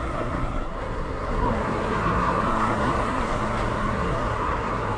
Williamsburg Bridge Path, New York, NY, USA - Williamsburg Bridge Path
Recorded at the Williamsburg Bridge Path.
Zoom H6
9 August 2019, 14:50